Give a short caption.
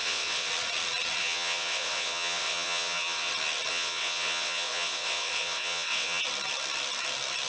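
Nishiro e-bike's electric motor driving the wheel up to its top speed of about 37.7 km/h.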